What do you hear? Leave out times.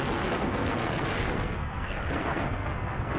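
Rapid, continuous automatic gunfire: a dense run of fast shots without a break.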